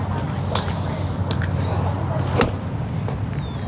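A golf wedge striking a ball off a driving-range mat, heard as one sharp click about two and a half seconds in.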